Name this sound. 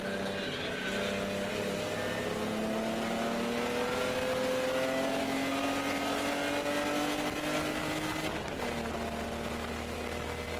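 race car engine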